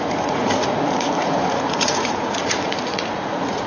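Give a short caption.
Electrical tape and wire insulation being cut and peeled off a wire by gloved hands: scattered small clicks, snips and crinkles, irregular throughout, over a faint steady hum.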